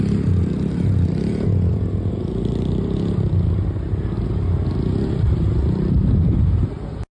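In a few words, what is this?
motorcycle engine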